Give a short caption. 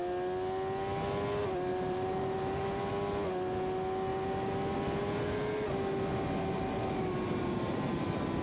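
Sport motorcycle engine revving hard from an onboard microphone, with constant wind rush.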